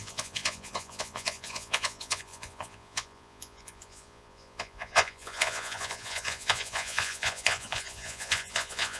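Rapid light clicks and ticks of hand work with a small screwdriver and screws on a laptop's plastic case, with a pause of about two seconds midway.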